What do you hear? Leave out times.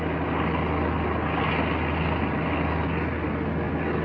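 Piston-engined bomber aircraft engines and propellers droning steadily at a constant low pitch.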